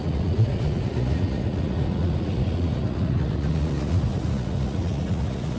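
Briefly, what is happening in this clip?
Mi-8 helicopter running on the ground close by: its twin turboshaft engines and turning main rotor make a steady, loud noise with a deep drone.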